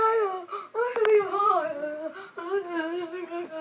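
A boy's voice making long, wavering, whiny hums in three drawn-out stretches.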